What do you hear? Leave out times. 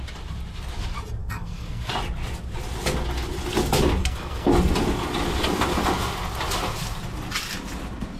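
Old metal-framed glass door being pulled open by its handle, creaking and scraping.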